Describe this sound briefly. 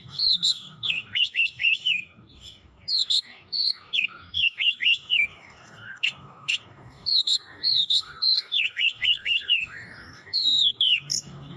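Oriental magpie-robin singing vigorously: quick, varied chirps and whistled notes in rapid phrases with brief pauses, repeated throughout.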